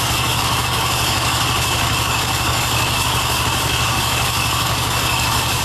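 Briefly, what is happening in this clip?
Large sawmill band saw running steadily while ripping a timber slab lengthwise.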